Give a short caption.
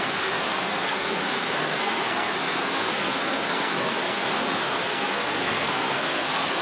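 Shallow rocky stream running over stones: a steady rush of flowing water.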